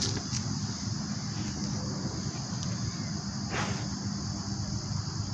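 Dog digging and snuffling at a hole in loose dirt: a few scratchy strokes of paws in soil just after the start, and one short sniff about three and a half seconds in as it pushes its nose into the hole. Insects chirr steadily behind it.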